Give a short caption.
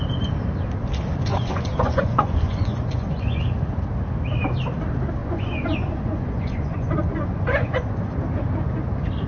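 Brown hens clucking.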